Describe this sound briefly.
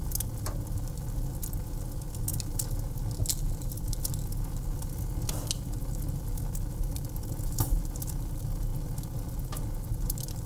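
Wood fire burning on a grill.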